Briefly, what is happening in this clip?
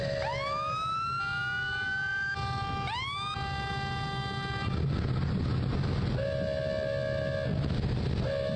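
Emergency vehicles sounding off as they pass: long steady horn blasts.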